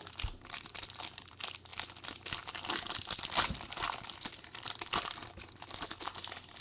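Thin plastic wrapping on trading cards crinkling and crackling continuously with many small clicks as cards are unwrapped and handled.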